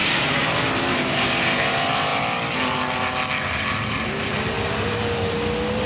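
Race car engine sound, a steady multi-tone engine drone whose pitch shifts around the middle and climbs slowly near the end.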